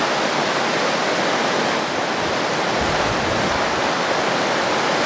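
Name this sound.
river rapids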